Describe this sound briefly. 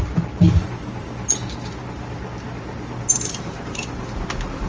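Polystyrene foam shipping box being handled.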